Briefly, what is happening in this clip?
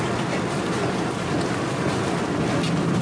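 Steady roar of a commercial kitchen's wok station, its gas burner and extractor running.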